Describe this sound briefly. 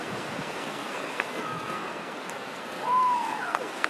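Ocean surf washing steadily on the shore, swelling a little now and then.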